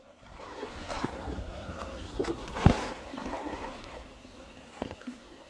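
Paddles dipping and water splashing around inflatable rubber rowboats, with a sharp knock near the middle.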